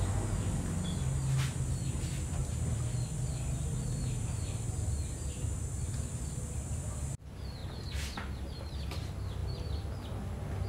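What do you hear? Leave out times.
Background ambience.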